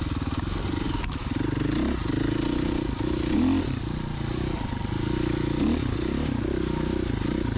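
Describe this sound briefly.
Husqvarna FE 501 single-cylinder four-stroke enduro motorcycle being ridden on trail, its engine note rising and falling continually with the throttle.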